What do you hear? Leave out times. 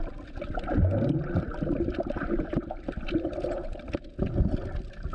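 Muffled sloshing and gurgling of water recorded underwater as the swimmer moves, swelling and fading unevenly, with several short falling swooshes.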